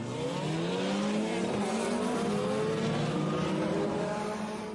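A field of race car engines accelerating away from a standing start, several overlapping engine notes rising in pitch together. The sound fades near the end as the cars pull away.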